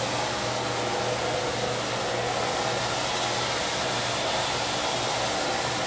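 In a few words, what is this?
hair dryer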